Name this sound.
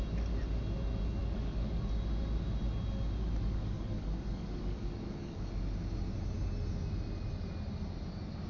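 vehicle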